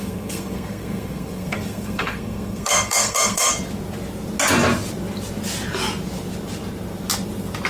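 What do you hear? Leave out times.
Dishware clinking as squeezed-out spinach is knocked off a dish into a mixing bowl.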